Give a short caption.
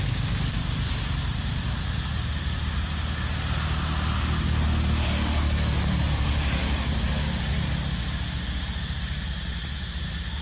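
Low engine hum of a vehicle passing at a distance.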